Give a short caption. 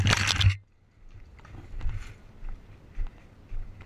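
Footsteps crunching over stony, dry ground and brush.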